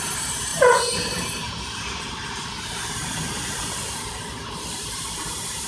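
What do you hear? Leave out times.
Pirate ship swing ride in motion.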